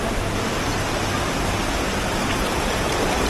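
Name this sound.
stream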